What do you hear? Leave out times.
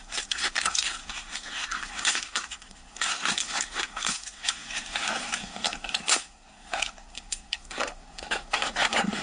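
Irregular rustling and crinkling, broken by many sharp clicks and snaps.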